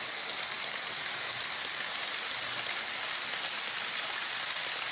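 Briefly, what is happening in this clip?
Model trains running on sectional track, with a steady rushing of small wheels over the rails and fine clicking at the rail joints.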